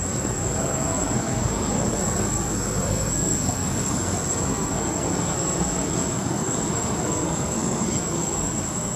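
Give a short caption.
Steady outdoor background noise.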